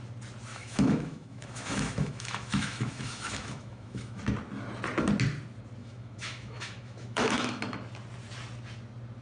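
A camera tripod and its handle parts being set down and handled on a workbench: a loud thunk about half a second in and another near the end, with lighter knocks and rustling between. A steady low hum runs underneath.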